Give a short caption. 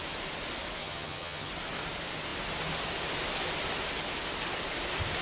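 Steady hiss of background noise.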